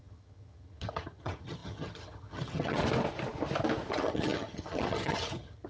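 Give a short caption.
Paper flour bag crinkling and rustling as it is handled and its top folded shut.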